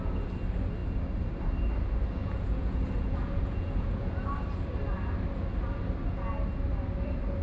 Kaohsiung Station, Taiwan - soundwalk
From the station hall, Then walk towards the direction of the station platform
Kaohsiung City, Taiwan, 15 May 2014, 10:36